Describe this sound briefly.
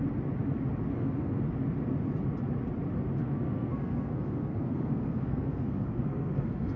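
Steady cabin drone of a Boeing 737-900ER in cruise, heard inside the cabin beside the wing: the CFM56-7B turbofan and rushing air, a deep, even noise.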